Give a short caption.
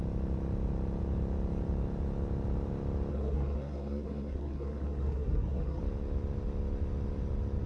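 2012 Triumph Bonneville SE's parallel-twin engine running through a British Customs Predator aftermarket exhaust, recorded close to the exhaust while riding.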